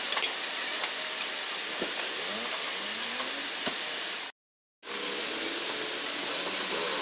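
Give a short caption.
Coconut milk simmering in an aluminium wok with a steady bubbling hiss, stirred with a metal spoon that clicks against the pan now and then.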